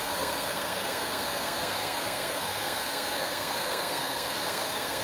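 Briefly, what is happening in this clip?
Handheld hair dryer running steadily on wet hair, a constant rushing blow of air.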